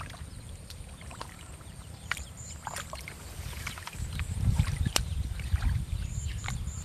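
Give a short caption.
Water sloshing and splashing in shallow water, with scattered small clicks and knocks.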